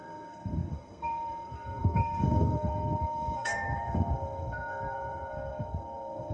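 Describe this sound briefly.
Wind chimes ringing in gusty wind, several long tones struck at irregular times and overlapping.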